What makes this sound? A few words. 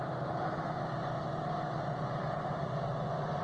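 engine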